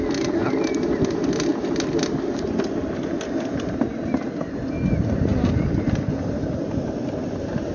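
Summer toboggan sled rolling and rattling in its metal trough as the tow lift hauls it uphill: a steady rumble with scattered sharp clicks. The rumble grows louder about four and a half seconds in.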